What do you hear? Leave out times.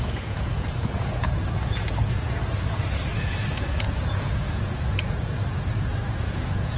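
Steady high-pitched insect chorus holding two continuous tones, over a low rumble, with a few faint scattered clicks.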